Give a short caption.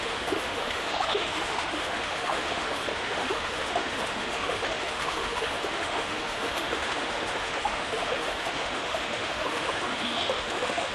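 Steady, even rushing noise, like running water, with a few faint, brief high-pitched sounds scattered through it.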